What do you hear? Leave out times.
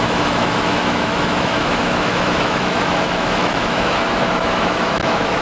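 An AC sleeper bus driving on the highway, heard from the driver's cab: a steady engine hum under loud road and wind noise.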